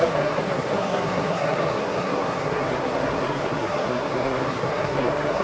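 Steady machinery hum and hiss with a faint steady tone running through it.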